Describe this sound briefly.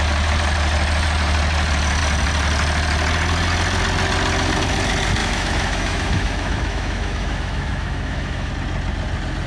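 International 966 Farmall tractor engine running steadily at idle.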